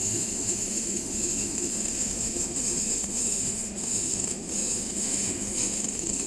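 Electric arc welding on a steel pipe fitting: the arc running steadily with an even, continuous hiss.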